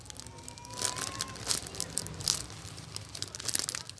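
Clear plastic bags crinkling as squishy toys are pressed and handled through their packaging, in irregular crackles.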